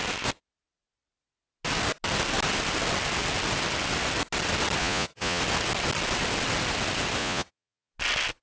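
Static hiss from a software-defined radio receiver in narrow FM mode on an L-band satellite frequency. The squelch cuts it abruptly on and off several times, and no signal can be heard in the noise.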